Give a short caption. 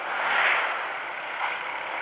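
Motorcycle riding at night: wind rushing over the on-bike microphone, with the engine's pitch rising and falling as the rider changes speed.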